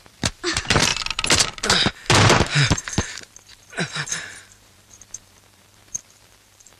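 Film dialogue sounds: a man's voice exclaiming and gasping, mixed with a few sharp thuds, for about the first three seconds, then a shorter cry about four seconds in. After that it is nearly quiet, with only a few faint ticks.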